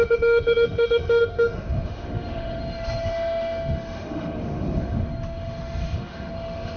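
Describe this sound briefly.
Metal detector giving low-pitched target beeps as its search coil sweeps over beach sand.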